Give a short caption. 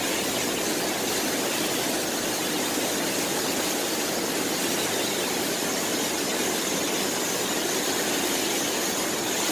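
Steady rushing of water pouring from a bridge waterfall into a canal, mixed with the hum of traffic.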